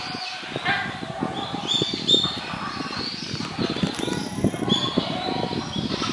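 Small birds chirping: short high chirps about once a second, over a constant low crackling rustle.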